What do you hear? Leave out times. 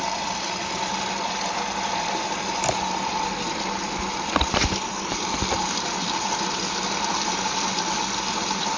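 Whirlpool front-loading washing machine starting a rinse cycle: water rushes steadily into the drum through the inlet valve with a steady hum, starting suddenly.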